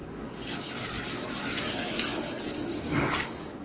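Blackboard duster rubbing quickly back and forth across a chalkboard, wiping off chalk. The scraping strokes start about half a second in and stop shortly before the end.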